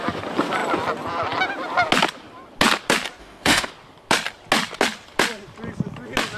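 A flock of Canada geese honking overhead, then about nine shotgun shots fired in quick, uneven succession from several guns, starting about one and a half seconds in. The honking thins out once the shooting starts.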